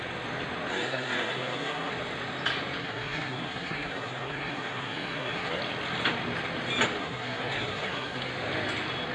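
Volvo wheeled excavator's diesel engine running steadily while it digs a trench, with a few sharp knocks from the bucket working the soil and stones.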